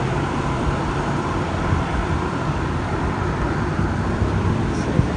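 Steady low rumble of city street traffic, picked up by a phone's built-in microphone worn on a cyclist's chest.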